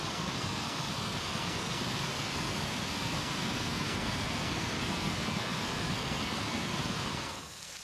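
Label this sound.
fountain firework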